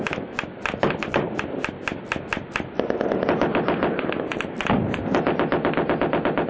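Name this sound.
gunfire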